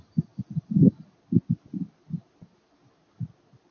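A quick, irregular run of soft, low thumps that thins out after the first two seconds.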